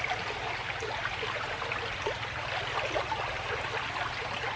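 Fast, muddy stream running high after days of rain, its water rushing and splashing over rocks in a steady babble.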